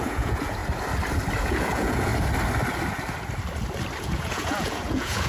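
Elephants wading through shallow floodwater, the water sloshing and splashing around their legs, with wind buffeting the microphone.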